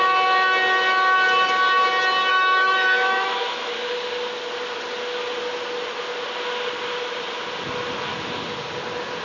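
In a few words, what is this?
train horn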